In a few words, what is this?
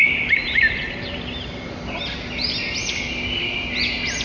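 bird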